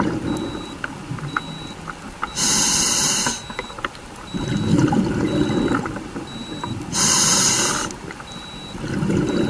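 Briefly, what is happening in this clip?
A scuba diver breathing through a regulator, heard underwater through a camera housing.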